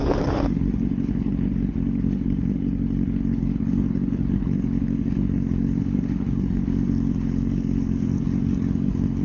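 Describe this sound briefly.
Kawasaki Z800's inline-four engine running at a steady cruise.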